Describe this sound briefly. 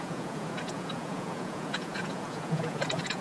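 Scattered light clicks and crunches of people moving about in snow and handling bags and gear, over a steady faint hiss.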